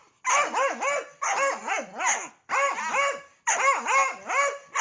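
Dogs barking in a play-fight between a beagle and a Labrador puppy: a rapid run of high-pitched barks, about three a second, each rising and falling in pitch.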